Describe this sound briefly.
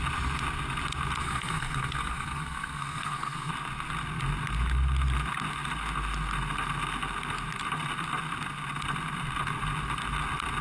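Steady hiss of travel along wet streets in rain.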